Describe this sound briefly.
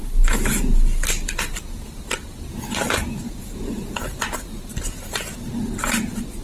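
Plastic 3x3 Rubik's cube being turned by hand: irregular clicks and clacks as its layers are twisted and snap into place, some coming in quick runs.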